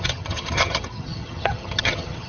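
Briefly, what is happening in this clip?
Light, scattered metal clicks and taps of steel bolts and a socket extension being handled at a scooter's CVT cover.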